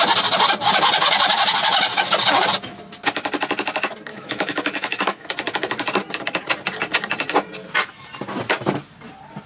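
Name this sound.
saw and chisel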